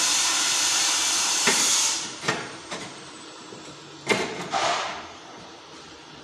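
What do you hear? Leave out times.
Arc welding on steel tubing.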